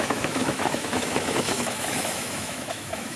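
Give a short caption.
Passing train.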